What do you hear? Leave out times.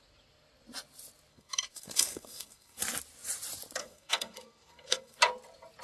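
Metal tools and parts being handled during tractor repair work, clinking and knocking irregularly with stretches of rubbing or scraping.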